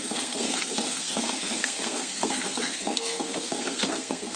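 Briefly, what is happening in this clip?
Ground spice paste sizzling in hot oil in a wok, stirred with a metal spoon that scrapes and clicks against the pan.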